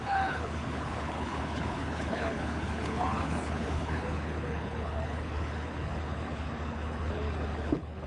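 Steady outdoor background noise with a constant low hum, with faint voices in the distance. Right at the end there is a sharp click as a truck's door handle is pulled.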